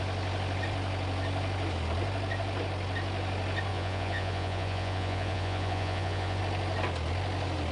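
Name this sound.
forklift engine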